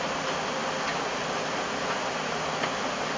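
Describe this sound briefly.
Steady rushing noise of the Airbus A320 flight deck in flight, airflow and air-conditioning hiss with a faint steady hum underneath.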